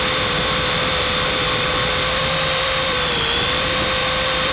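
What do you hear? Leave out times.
Small electric motor and rotor of a toy RC helicopter whining steadily, heard up close from its onboard camera, the pitch wavering a little as it flies.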